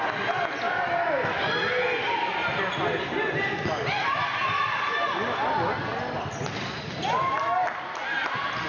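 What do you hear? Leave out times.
Volleyball rally in a gymnasium: players' and spectators' shouts and calls echoing in the hall, with thuds of the ball being served and hit.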